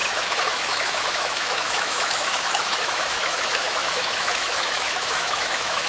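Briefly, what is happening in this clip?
Small, shallow river flowing over rocks: a steady rush of water that is mostly high and hissing, with little low rumble.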